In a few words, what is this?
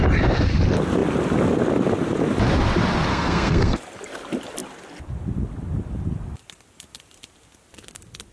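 wind and waves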